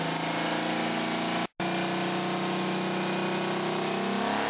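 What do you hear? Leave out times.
Detroit Diesel 12V-71, a two-stroke V12 diesel in a 1974 Kenworth tractor, revved in a run of quick blips.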